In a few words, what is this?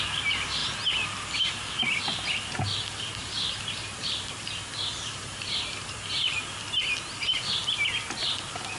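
bird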